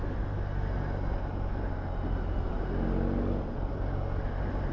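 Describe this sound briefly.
BMW R18's 1802 cc boxer-twin engine running at low revs in slow traffic, with four short rises in engine pitch.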